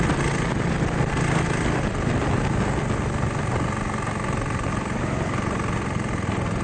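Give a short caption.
Go-kart engine heard from the driver's seat during a lap, running hard with its note dropping and rising as the kart brakes into corners and accelerates out.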